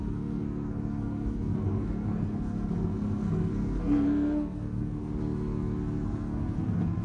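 Straight-piped C7 Corvette Grand Sport's 6.2 L LT1 V8 exhaust droning steadily at highway cruise, with road and wind noise from the open roof; the note swells briefly about three and a half seconds in.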